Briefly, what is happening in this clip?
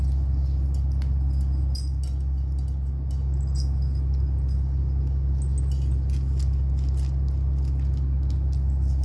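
Young puppies eating dry kibble from a metal bowl: scattered light clicks and crunches of pellets against the metal and in their mouths, over a steady low hum.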